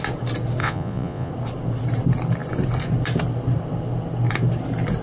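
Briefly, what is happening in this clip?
A sheet of origami paper being handled and folded by hand, with scattered short crackles and rustles as a flap is tucked into a pocket and creased, over a low steady hum.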